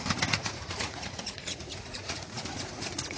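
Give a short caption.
A flock of domestic pigeons feeding: cooing, a busy patter of pecking clicks and rustling wings, swelling and easing in waves.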